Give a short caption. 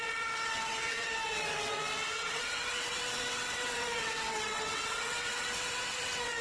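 Electric trim router running at high speed while cutting a hinge recess into the edge of a wooden door. Its high whine sags in pitch and recovers again and again as the bit bites into the wood.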